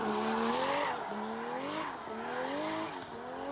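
BMW M3 drift car sliding on concrete: its engine revs climb and drop back about once a second while the tyres squeal and hiss, the sound fading as the car pulls away.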